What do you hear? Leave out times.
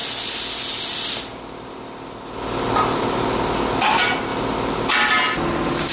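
Eastwood Versa Cut 60-amp plasma cutter cutting through a rusty steel truck frame: a steady, loud hiss of air and arc.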